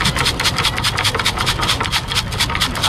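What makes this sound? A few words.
sand scoop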